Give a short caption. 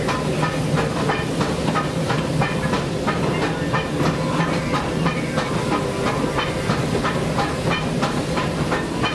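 Disneyland Railroad steam locomotive under way, heard from inside the cab: a steady hiss of steam over a fast, continuous clicking and rattling of the running gear and wheels on the track.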